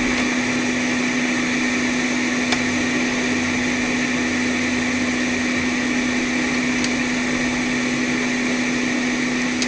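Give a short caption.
A small electric blower running steadily: a whirring hiss over a steady low hum, with a few faint ticks.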